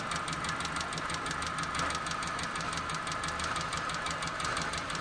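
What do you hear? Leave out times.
Suzuki Alto petrol engine idling with the tappet cover off, its valve gear making a fast, even ticking. The tappets had been making noise, and two of them were loose.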